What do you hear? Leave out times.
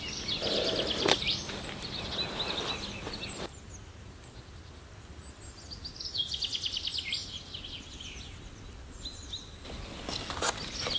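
Songbirds chirping on and off.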